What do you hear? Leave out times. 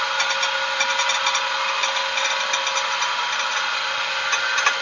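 Electric drive motor and cable winder of a Swinger (Tide Tamer) jet-ski lift running steadily as it winds the cable and raises the personal watercraft, a steady whine of several tones with light crackling ticks.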